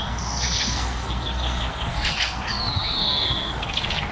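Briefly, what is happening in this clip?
Songbirds singing faintly in woodland.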